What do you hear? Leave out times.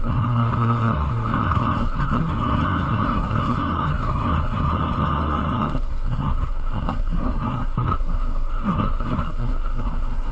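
Motorcycle engine running under way with wind rushing past the microphone.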